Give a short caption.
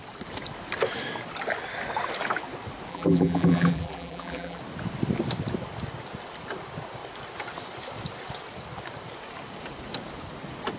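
Canoe on a lake.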